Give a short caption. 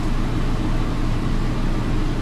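Steady, loud, low mechanical drone of running machinery, unchanging throughout, with a strong low hum.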